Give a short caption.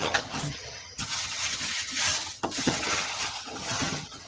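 Cardboard box and plastic wrapping rustling and crinkling as a boxed unit is pulled out and handled, with a few knocks against the box along the way.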